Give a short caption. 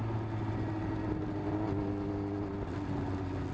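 Suzuki GSX-R750 inline-four motorcycle engine revving up and down, its pitch rising and falling through the manoeuvres, with several sudden pitch steps from gear changes or throttle blips.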